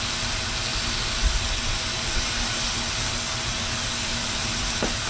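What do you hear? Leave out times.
Chopped beef sizzling steadily on the hot steel flat top of a Blackstone 22-inch griddle.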